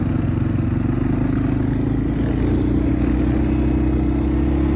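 A four-wheeler (ATV) engine running under way, heard from the seat of the moving machine. Its pitch climbs a little as it speeds up about two seconds in, then holds steady.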